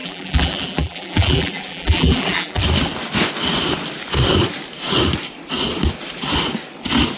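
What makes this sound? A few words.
digging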